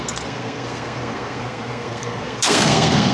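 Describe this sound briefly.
Century Arms Micro Draco AK pistol in 7.62x39 firing five single shots at uneven intervals, each a loud crack that echoes off the concrete of an indoor range, with light clicks between some of the shots.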